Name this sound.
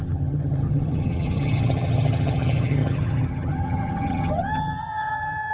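vehicle engine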